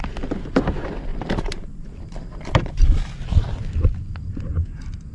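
Handling noise from a freshly landed snakehead (haruan) and a fish lip grip on gravelly grass: scattered clicks, rustles and knocks, the loudest a pair of knocks about two and a half seconds in.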